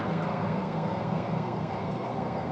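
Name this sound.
aircraft engine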